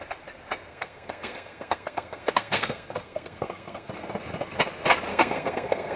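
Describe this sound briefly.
British Rail Class 156 Sprinter diesel multiple units passing through a junction: a steady diesel engine note under loud, rapid clatter of wheels over rail joints and points.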